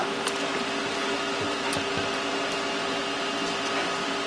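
Steady electric machine hum with a few fixed tones, with a few faint knocks of a knife against the cutting board as a black sea bream is cut up.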